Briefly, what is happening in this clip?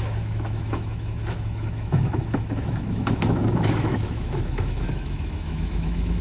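Diesel engine of a Mack MR rear-loader garbage truck idling while trash cans are banged and emptied into the McNeilus rear hopper, with repeated knocks and thuds.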